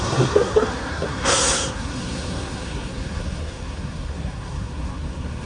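Seashore ambience on a calm day: a steady low rumble of wind and gentle sea, with a brief hiss about one and a half seconds in.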